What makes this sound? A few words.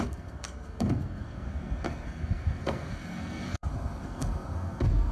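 footsteps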